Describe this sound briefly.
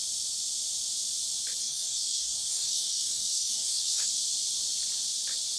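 Steady high-pitched hiss of an insect chorus, with scattered faint clicks.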